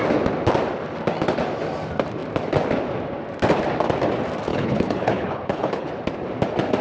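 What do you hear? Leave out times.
Fireworks going off, many sharp bangs and crackles in quick, irregular succession.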